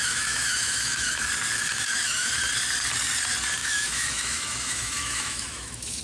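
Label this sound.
salt grinder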